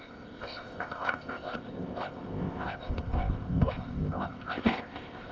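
Geese honking: a series of short, repeated calls, with a low rumble building in the second half.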